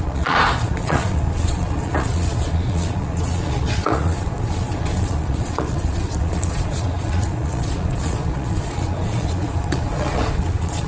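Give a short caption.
A wooden spoon spreads and presses sticky sweet rice (biko) in a metal baking pan, with scattered knocks and taps of the spoon against the pan.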